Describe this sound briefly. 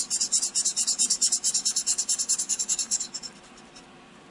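Sharpie fine-point marker scribbling rapidly back and forth on paper, shading in a drawn circle.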